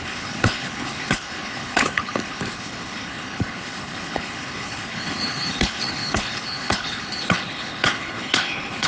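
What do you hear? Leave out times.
Firewood being chopped into kindling.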